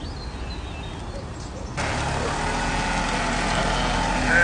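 Pickup truck engine running steadily, coming in abruptly louder about two seconds in after a quieter start. A sheep starts bleating near the end.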